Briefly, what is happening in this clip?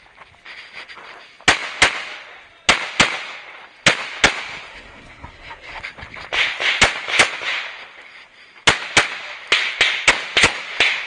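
A semi-automatic pistol with a red-dot sight fired about thirty times during a timed practical-shooting stage. The shots come in quick pairs and short strings, with brief pauses between the groups.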